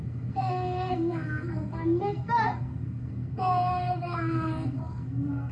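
A young girl singing to herself in short sung phrases with pauses between them. A quick upward slide in pitch about two and a half seconds in is the loudest note.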